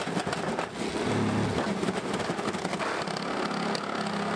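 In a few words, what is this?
chainsaw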